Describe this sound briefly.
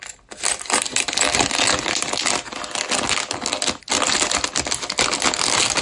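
Thin clear plastic bag crinkling as it is handled and cut open with scissors.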